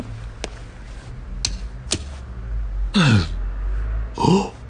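A few light clicks, then two short wordless vocal noises from a man, the first sliding down in pitch and the second a brief grunt-like sound.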